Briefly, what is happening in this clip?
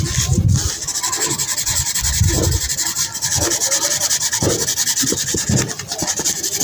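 Coloured pencil rubbing back and forth on paper, a faint steady scratchy shading sound, with a few soft low bumps of the paper and hand being handled.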